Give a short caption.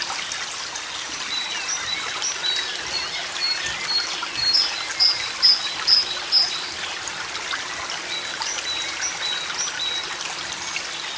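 A steady running-water hiss like a stream.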